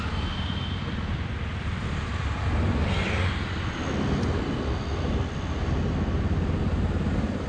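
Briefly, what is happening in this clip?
Busy city street traffic, mostly motorbikes and scooters running close by, with vehicle horns honking several times.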